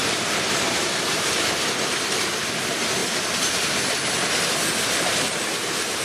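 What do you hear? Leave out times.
Freight train's tank cars and boxcars rolling past close by: a steady rumble and clatter of steel wheels on the rails, with brief high wheel squeals in the later part.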